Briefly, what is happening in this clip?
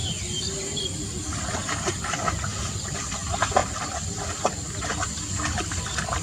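Outdoor marsh ambience: a steady low rumble with scattered soft rustles and clicks and a few faint high chirps.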